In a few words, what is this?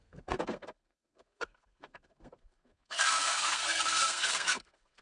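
circular saw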